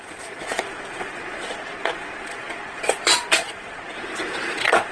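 Handheld corner rounder punch snapping through the corners of kraft cardstock: a few sharp clicks, two of them close together about three seconds in and two more near the end.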